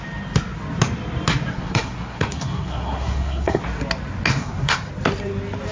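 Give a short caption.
Wooden mallet striking a steel chisel into a wood carving.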